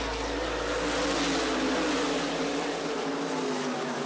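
Race car engines running on an oval track, the engine note dipping slightly and rising again.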